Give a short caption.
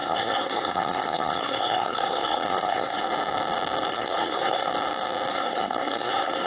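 MIG welding arc from a Dynaweld MIG 250 inverter welder, running a continuous bead on steel: a steady crackling hiss.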